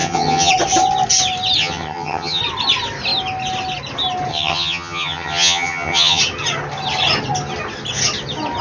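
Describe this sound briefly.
Hens clucking and giving drawn-out, wavering calls, over a continuous chatter of high-pitched chirps.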